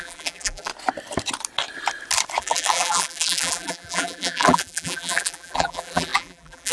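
Trading-card hobby box and its foil-wrapped packs being handled and pulled out: irregular crinkling and rustling of packaging, with scattered sharp crackles and one louder one about four and a half seconds in.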